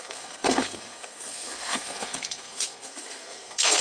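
Cardboard shipping box being opened and rummaged through: a sharp knock about half a second in, a click a couple of seconds later, then loud rustling of packing material near the end.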